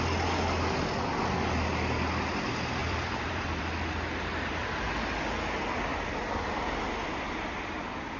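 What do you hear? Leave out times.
Steady road traffic noise.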